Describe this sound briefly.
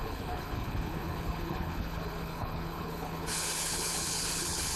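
Czech Railways class 163 Škoda electric locomotive standing with a steady low hum.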